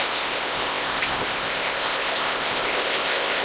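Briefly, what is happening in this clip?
Steady heavy rain, with low rolls of thunder.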